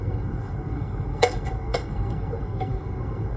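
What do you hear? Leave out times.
Chopsticks clicking against a pan and rice bowls while teriyaki chicken is served: a handful of sharp, light clicks at uneven intervals.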